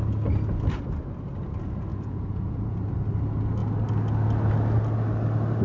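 Inside a moving vehicle's cabin: steady engine drone with road and wind noise, and a couple of brief clicks in the first second.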